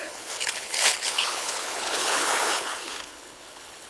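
Soft rustling and scraping from about half a second in, fading away near the end: gloved fingers rubbing soil off a freshly dug coin.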